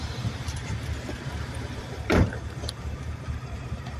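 A large SUV's door shut once, about halfway through, as a single heavy thud over a steady low background rumble.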